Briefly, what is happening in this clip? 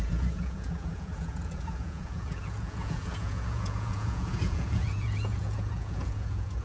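Fiat 147's engine running as the car is driven, heard from inside the cabin.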